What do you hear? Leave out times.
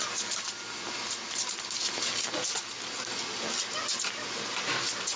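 Sharpie marker scratching across rough concrete in short, irregular strokes as grid lines are drawn along a wooden straight edge, with light clicks and knocks as the board and marker are moved.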